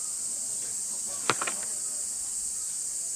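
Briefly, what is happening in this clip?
Soccer ball being kicked back and forth on grass.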